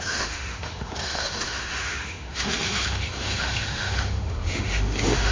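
Steel hand trowel scraping over the surface of a fresh concrete countertop in repeated strokes, burnishing it to a smooth, mark-free finish.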